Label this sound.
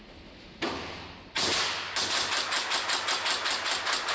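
pistol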